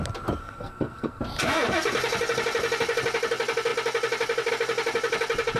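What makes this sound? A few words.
car engine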